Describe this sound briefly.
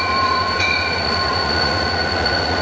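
Korail 7300-class diesel-electric locomotive pulling away under power.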